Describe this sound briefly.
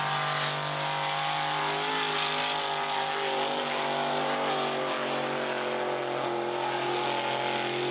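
Mud-racing pickup truck's engine held at high revs for a long run with small pitch wobbles.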